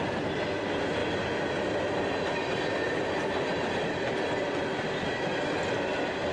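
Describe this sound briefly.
Empty open-hopper coal cars of a freight train rolling past at steady speed, a loud continuous rumble of steel wheels on the rails with faint steady high tones running through it.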